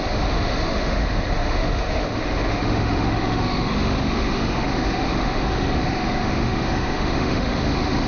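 Aprilia Tuareg 660 motorcycle's parallel-twin engine running while riding, under a steady, loud rush of road noise; the engine note climbs slightly near the end.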